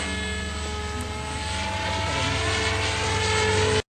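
Radio-controlled model helicopter in flight, its engine and rotor running with a steady whine. It grows a little louder toward the end, then cuts off suddenly about four seconds in.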